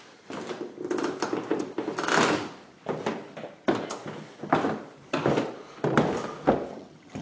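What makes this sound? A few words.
knocks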